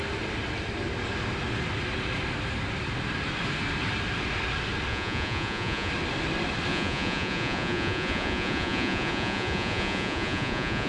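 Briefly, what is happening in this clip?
Running noise of a DC electric suburban train at speed, heard from inside the carriage.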